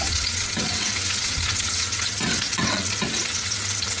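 Chopped red onion and garlic sizzling in hot oil in a frying pan, sautéed until fragrant and soft. A steady sizzle, with a few sharp clicks and knocks of a utensil on the pan.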